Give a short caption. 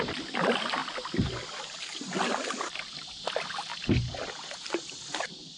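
Water splashing and dripping around a canoe, with knocks on the hull, as the canoe is worked along the pond.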